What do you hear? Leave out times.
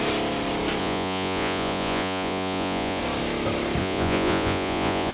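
Steady mechanical hum of equipment in a small room.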